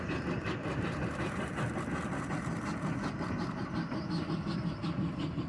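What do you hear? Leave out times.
Narrow gauge steam locomotive chuffing in a fast, steady rhythm as it passes with its passenger coaches.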